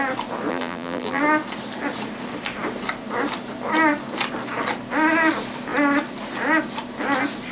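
Newborn puppies, two days old, squeaking and whimpering as they nurse: a string of short, high calls that rise and fall in pitch, a little over one a second.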